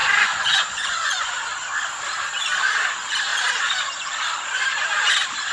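A flock of macaws calling together at a clay lick: dense, overlapping squawks and chatter that never stop, with a thin steady high tone underneath.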